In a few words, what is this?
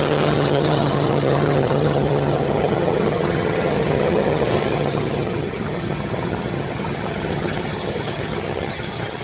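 off-road vehicle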